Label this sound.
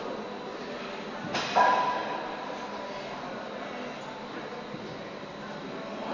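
gym weights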